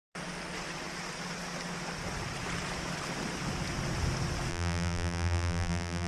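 Water rushing and splashing past an inflatable boat's hull as it runs at about 8 mph, wide open, on a Torqeedo 1103C electric outboard, with a low steady hum underneath. It starts a moment in and grows slowly louder.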